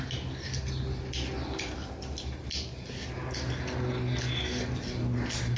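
Wet eating sounds of a person eating by hand: irregular smacks and clicks of chewing, with fingers working food in gravy on a plate. A low hum runs underneath and grows louder near the end.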